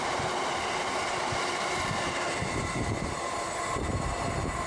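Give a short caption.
A diesel freight locomotive passes through at speed.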